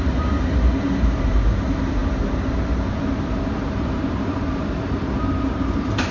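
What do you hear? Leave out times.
Rubber-tyred automated people-mover train (Bombardier Innovia APM 300) pulling away from a station and running along its concrete guideway, heard from the front cab: a steady rolling noise with a motor hum.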